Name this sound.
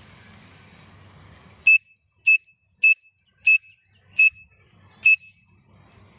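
pen cap whistle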